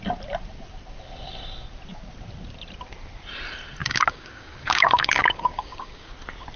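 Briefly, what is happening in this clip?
Sea water splashing and sloshing around a camera bobbing at the surface of the waves as the holder swims.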